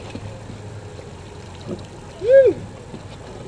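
A short, high-pitched whoop from a voice, rising and falling, a little past halfway, over a low steady hum and faint background noise.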